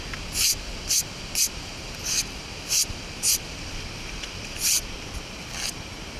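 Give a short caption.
Small stiff-bristled hand brush scrubbing wet concrete.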